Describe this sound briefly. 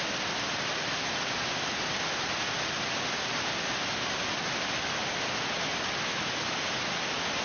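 A large waterfall on the Genesee River.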